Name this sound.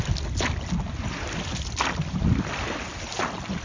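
oars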